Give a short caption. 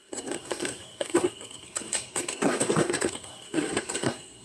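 Subwoofer being reassembled by hand: scattered clicks, knocks and rattles of parts and screws.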